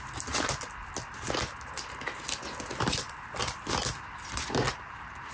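Clear plastic zip-pocket wallets being turned in a ring binder: faint, irregular crinkles and light clicks of handled plastic.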